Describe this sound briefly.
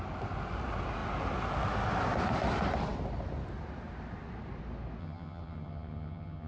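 A vehicle passing along the street.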